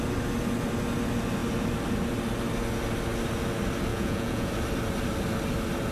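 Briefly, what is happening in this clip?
Simson 50 cc two-stroke moped engine running under way at a steady cruising pace.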